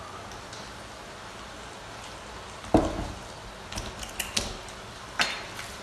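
Thick tomato sauce with chicken simmering in a stainless steel wok, bubbles plopping out of the sauce: one loud plop about two and a half seconds in, then a scatter of smaller pops and clicks, over a steady low hiss.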